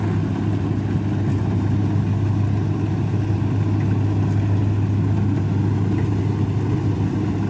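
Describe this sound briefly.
Kubota DC70 combine harvester's diesel engine running steadily under load as it cuts lodged rice.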